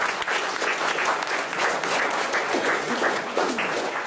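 Audience applauding: dense clapping that begins to thin out near the end.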